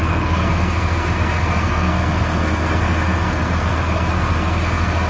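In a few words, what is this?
tractor engine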